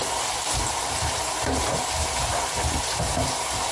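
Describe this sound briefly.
Kitchen knife cutting florets off a raw cauliflower head: a few light snaps and clicks.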